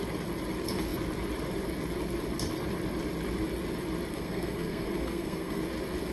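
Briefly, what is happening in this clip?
Purple cabbage sizzling steadily as it sautés in a stainless steel skillet, with a few brief clicks over it.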